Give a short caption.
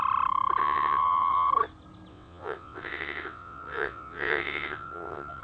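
Male toad calling in water.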